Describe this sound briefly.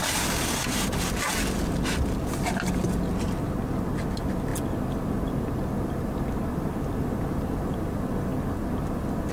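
Close-miked chewing and mouth noises from eating a fried chicken finger.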